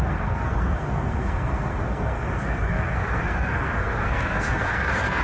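Distant jet airliner engines at an airport, a steady rumble with a hiss that grows a little louder near the end.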